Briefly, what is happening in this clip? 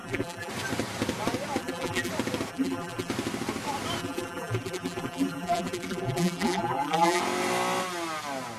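Trials motorcycle engine blipped and revved in repeated short bursts while picking over rocks.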